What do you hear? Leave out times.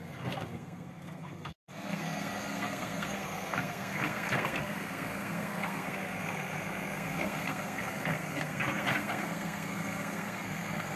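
Escorts Digmax II backhoe loader's diesel engine running steadily under working load while the backhoe bucket digs soil, with scattered short knocks.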